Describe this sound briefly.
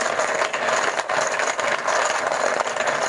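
Poker chips clattering against one another as a hand stirs and shakes them in a bucket: a dense, steady rattle of many small clicks.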